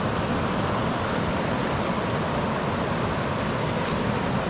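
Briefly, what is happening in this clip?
Fast-flowing mountain river rushing steadily, a continuous wash of water noise.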